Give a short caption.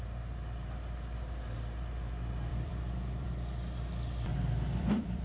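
Komatsu D31P crawler bulldozer's diesel engine running steadily while it works soil, its pitch shifting a couple of times.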